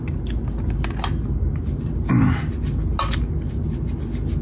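A few faint sharp clicks and taps from handling, with one short low hum-like voice sound a little over two seconds in.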